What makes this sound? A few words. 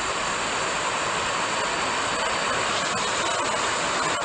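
vacuum cleaner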